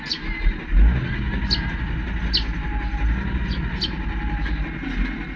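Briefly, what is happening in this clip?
Heavy construction machinery engine running.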